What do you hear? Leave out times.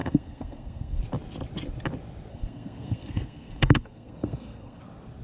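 Mahi-mahi being filleted: a knife and fish knock and scrape on a cleaning board in irregular sharp knocks.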